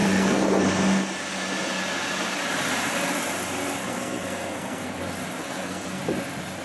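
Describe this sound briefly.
Arriva Trains Wales Class 175 diesel multiple unit passing along the platform.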